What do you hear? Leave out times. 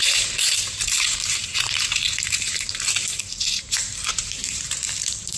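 Foil-and-paper wrapper of a Mentos roll being torn open and crinkled by hand.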